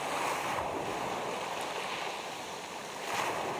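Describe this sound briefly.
Small waves breaking and washing up a pebble beach.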